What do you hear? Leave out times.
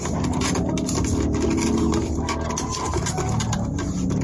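Black vinyl electrical tape, 3M, being peeled off the roll and wound around a wire splice, with a crackling peel and many small clicks.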